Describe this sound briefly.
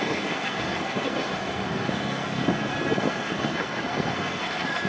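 ALCO WDM-3A diesel-electric locomotive's V16 engine running as the locomotive approaches hauling a freight rake.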